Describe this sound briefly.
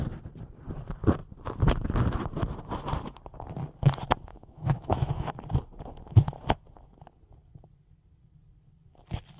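Beeswax food wrap crinkled, squeezed and scratched with fingernails close to a microphone, giving irregular sticky crackles and crunches.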